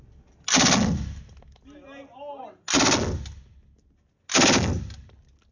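AA52 French general-purpose machine gun firing short bursts of automatic fire: the tail of one burst, then three bursts of a fraction of a second each, about two seconds apart. Each burst echoes in an indoor range. A voice speaks briefly between the first two full bursts.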